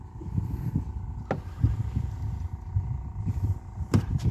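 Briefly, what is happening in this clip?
Wind buffeting the microphone as an uneven low rumble.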